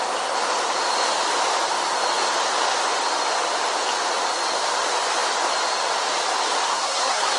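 Steady rushing of a flooded creek's water.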